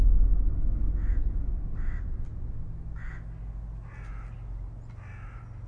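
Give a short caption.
A large vehicle engine idling steadily, as a bus does waiting at a stop.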